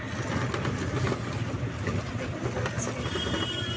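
Steady rattling and road noise from inside a moving e-rickshaw (toto), its body and fittings clattering as it rolls over the road. A faint, thin high tone joins near the end.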